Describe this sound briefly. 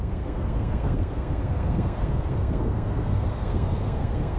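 Wind rumbling on the microphone over the steady wash of ocean surf, with no pauses or distinct events.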